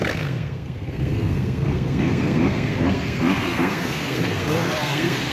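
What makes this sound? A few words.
motorcycle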